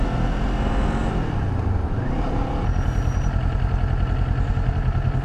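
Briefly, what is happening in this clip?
Kawasaki Z400 parallel-twin engine.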